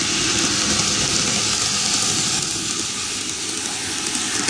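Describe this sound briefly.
TOMIX N-gauge model trains, the KiHa 8200 'Kita Alps' set among them, rolling over TOMIX superelevated track: a steady hissing rumble of small metal wheels on the rails and the models' motors.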